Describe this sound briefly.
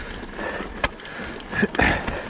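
Mountain bike rolling over a rough, rutted dirt trail: tyre noise and chassis rattle, with several sharp knocks as the bike hits bumps.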